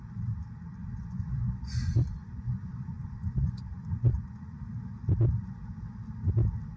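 Car driving at highway speed, heard from inside the cabin: a steady low road rumble with low thumps recurring roughly every second. There is a brief hiss about two seconds in.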